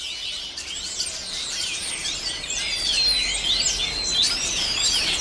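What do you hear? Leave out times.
Many birds singing and chirping at once, their short rising and falling calls overlapping in a dense chorus.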